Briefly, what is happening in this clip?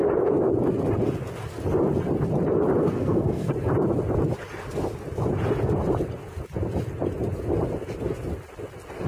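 Wind buffeting the microphone, a rumbling rush that rises and falls in gusts.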